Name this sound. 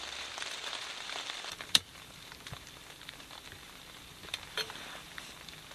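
rain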